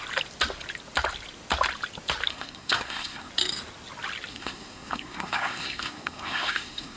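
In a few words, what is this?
chopping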